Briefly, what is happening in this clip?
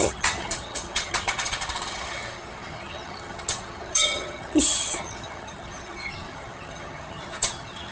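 Glass marbles bounced off a hard floor toward a small steel bowl floating in water.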